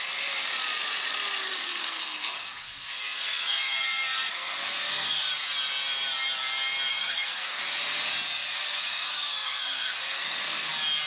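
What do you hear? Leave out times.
Milwaukee corded angle grinder with a sanding disc grinding the edge of a steel sharpshooter spade to sharpen it. The motor's pitch sags and recovers as the disc is pressed onto and eased off the blade.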